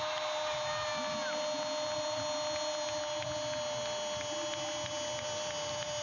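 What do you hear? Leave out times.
A Spanish-language TV football commentator's goal call. A falling shout comes first.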